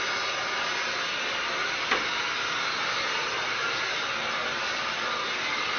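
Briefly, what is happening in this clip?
Handheld electric heat gun blowing hot air at a steady, unchanging pitch and level, drying freshly brushed white paint on a wooden door.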